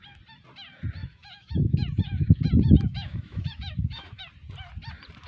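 Many overlapping honking calls of night herons (kuak), several a second. A loud low rumble of handling noise on the microphone from about one and a half to three seconds in.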